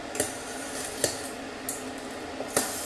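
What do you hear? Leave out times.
Metal spoon stirring liquid jaggery syrup and mashed moong dal in a stainless steel saucepan, scraping and clinking against the pan at irregular moments. Underneath runs a steady hum from the running induction cooktop.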